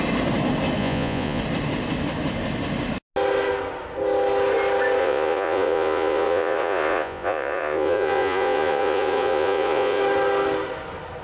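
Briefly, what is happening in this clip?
Freight train rolling past, a loud steady rush of wheels and cars on the rails.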